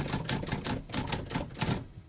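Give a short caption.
Typewriter keys clacking in quick, uneven strokes.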